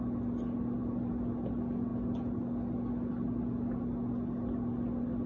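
Steady low hum with a constant tone over even background hiss, as of an appliance running in the room, with a couple of faint clicks.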